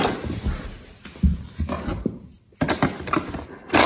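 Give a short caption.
Clear plastic packaging bag crinkling and rustling as it is pulled off a toy RC truck by hand, with many sharp clicks and a few knocks of the plastic truck on the hard floor.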